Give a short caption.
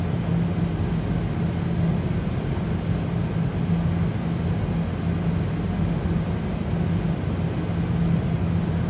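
Steady low machine hum with a droning tone, unchanging throughout.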